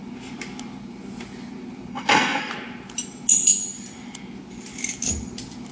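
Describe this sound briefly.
Handling noise: metallic clinks and clatter.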